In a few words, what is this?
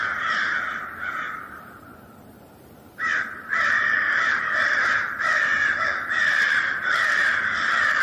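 crow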